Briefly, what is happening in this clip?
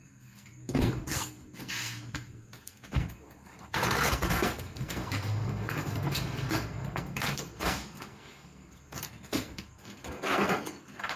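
Thin aluminium floor slats clattering and clicking as they are handled and slotted into an aluminium cabinet frame, many irregular light knocks and rattles.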